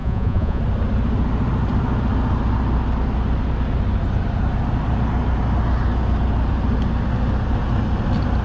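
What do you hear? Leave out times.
Diesel engine of a semi-truck idling steadily, heard from inside the cab.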